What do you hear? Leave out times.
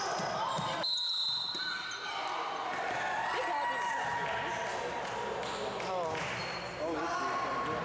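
Basketball game sounds in a gym hall: indistinct voices and shouts of players and onlookers, a basketball bouncing on the hardwood floor, and a few brief high-pitched squeaks.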